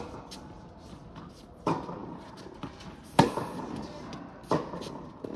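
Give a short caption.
Tennis rally in an indoor hall.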